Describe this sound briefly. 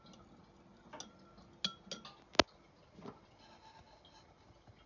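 A metal spoon clinking and tapping against glass bowls and dishes in scattered sharp clinks.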